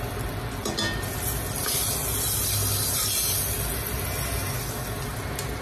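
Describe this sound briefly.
Hot oil sizzling steadily in a steel pot as snacks deep-fry, with several sharp clinks of metal tongs and a wire strainer against the pot.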